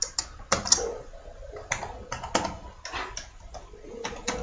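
Typing on a computer keyboard: a string of separate keystroke clicks at an uneven pace.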